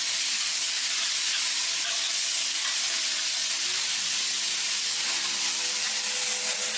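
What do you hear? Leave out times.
Italian sausages, onions and green peppers sizzling steadily in a cast iron skillet over a fire pit, with a few small pops.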